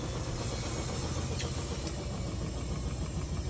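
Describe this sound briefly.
KitchenAid front-load washing machine (model KHWS01PMT2) running in its spin cycle: a steady rumble of the turning drum and motor.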